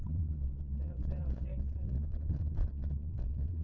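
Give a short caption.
Steady low rumble of a car being driven, heard from inside the cabin: road and engine noise. A voice comes in faintly now and then.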